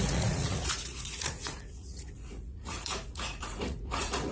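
Clear plastic packaging crinkling and rustling as unboxed parts are handled, loudest in the first second, then a scatter of short rustles and light taps.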